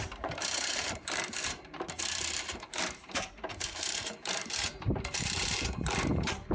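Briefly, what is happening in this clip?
12 hp Sattley throttle-governed stationary engine running slowly on propane, a steady beat of sharp mechanical clacks from its working parts.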